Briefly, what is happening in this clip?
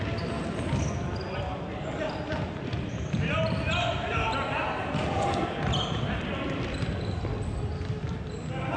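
Indoor soccer game on a wooden sports-hall court: distant player shouts and the thuds of the ball being kicked and bouncing, echoing in the large hall.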